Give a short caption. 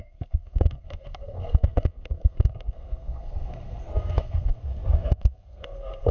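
Wind rumbling on a handheld camera's microphone, with many irregular knocks and thumps, during a tandem paraglider's running takeoff on a dirt slope.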